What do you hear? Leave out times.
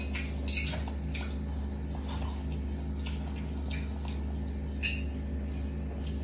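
Sparse light clinks of cutlery against a ceramic plate and a metal bowl while noodles are eaten.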